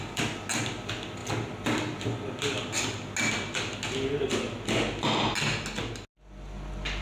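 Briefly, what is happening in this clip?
Stainless steel pestle pounding in a steel mortar, crushing grated coconut.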